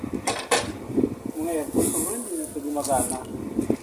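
Voices talking, with two short sharp knocks about half a second in.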